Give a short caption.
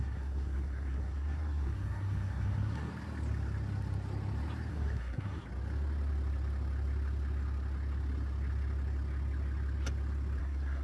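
Safari vehicle driving slowly along a sandy dirt track.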